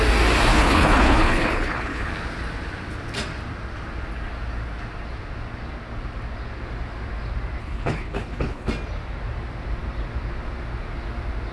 Diegem, Stationsstraat - Abribus / Bus Stop.